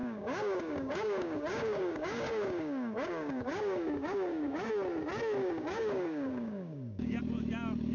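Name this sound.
motorcycle engine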